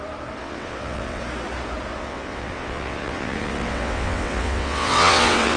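Street traffic: a motor vehicle's rumble builds up and it passes close and loud with its engine revving about four and a half seconds in.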